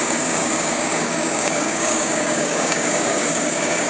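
Steady machinery noise with a constant high whine.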